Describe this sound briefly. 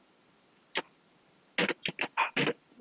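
Computer keyboard keystrokes: a few single clicks.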